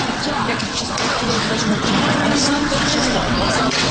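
Echoing sports-hall murmur of indistinct voices, with a few sharp clicks of table tennis balls striking bats and tables, the loudest near the end.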